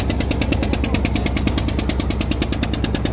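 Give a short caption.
Engine of a wooden motorboat running steadily under way, a loud, even, rapid chugging beat.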